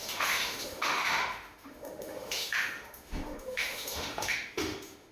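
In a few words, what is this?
shower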